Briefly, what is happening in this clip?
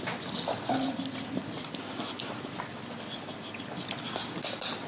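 Staffordshire bull terrier licking food out of a Spinone's beard: faint wet licks and small mouth clicks.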